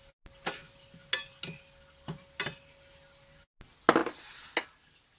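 A metal utensil clinks against a stainless steel saucepan five or six times over about two seconds. Then a ceramic bowl is set down on the countertop with a louder clatter and a brief scrape.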